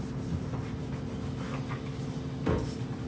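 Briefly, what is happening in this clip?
Cloth rubbing and wiping over wooden kitchen cabinet doors.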